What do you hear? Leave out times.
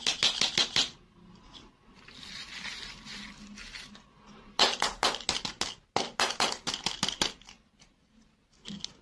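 Plastic wrapper of a toy-surprise lollipop ball crinkling and tearing in bursts as it is peeled off by hand.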